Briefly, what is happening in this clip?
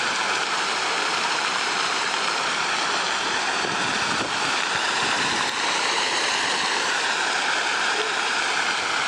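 Fountain jets splashing into a stone basin: a steady, unbroken rush of falling water.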